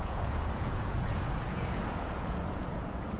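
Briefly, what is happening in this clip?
Sea wind buffeting the microphone.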